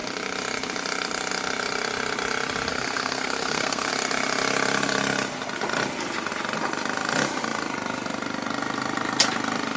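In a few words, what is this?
model airplane engine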